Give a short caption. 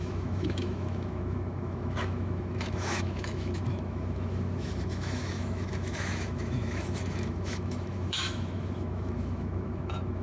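Scattered light metallic clinks and taps as a TIG torch and steel filler rod are set against a flat steel bar, over a steady low hum.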